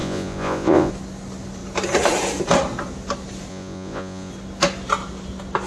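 Hard plastic parts of a Kärcher WD6 Premium vacuum's motor-head housing being handled and fitted together: a sharp knock about a second in, the loudest sound, then a short scraping rustle and a knock around two to three seconds in, and a few light clicks near the end, over a faint steady hum.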